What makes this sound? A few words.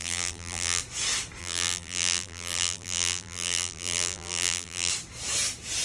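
air pump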